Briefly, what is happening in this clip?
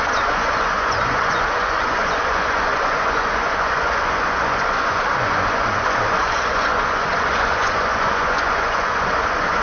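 River water rushing steadily, an even hiss that holds at one level throughout.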